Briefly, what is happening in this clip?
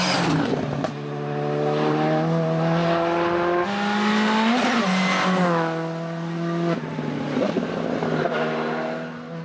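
Škoda Fabia Rally2 Evo rally car driven flat out past the camera, its turbocharged 1.6-litre four-cylinder engine note climbing and dropping several times through gear changes and passes.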